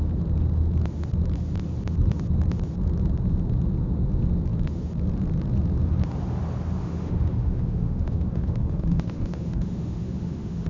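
Steady low rumble of a car on the move, with engine and road noise heard from inside the cabin.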